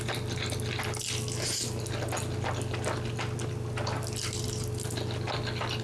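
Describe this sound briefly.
Close-miked eating: slurping stir-fried ramen noodles and chewing, with many wet mouth clicks and smacks and a few louder slurps, over a steady low hum.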